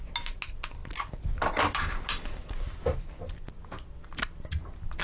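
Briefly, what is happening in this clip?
Close-up chewing and mouth sounds of someone eating abalone rice porridge, with a wooden spoon scraping and clinking against a ceramic bowl, a few clinks ringing briefly.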